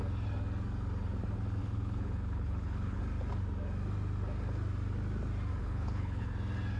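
ATV engine running steadily at low trail speed, a low, even drone, with a couple of light knocks about halfway and near the end.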